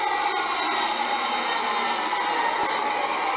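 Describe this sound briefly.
Twin-engine jet airliner passing low overhead.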